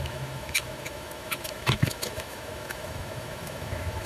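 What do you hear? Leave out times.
A quiet steady hum broken by several small sharp clicks and taps of handling at a workbench.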